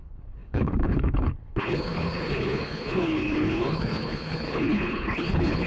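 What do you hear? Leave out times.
Small quadcopter drone's electric motors and propellers starting up and running with a loud whine whose pitch wavers up and down as the throttle changes.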